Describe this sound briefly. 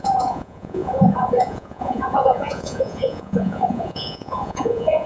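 Indistinct voices of several people close by, in short broken murmured phrases.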